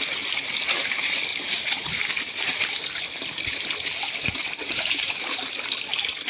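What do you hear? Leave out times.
Insects calling.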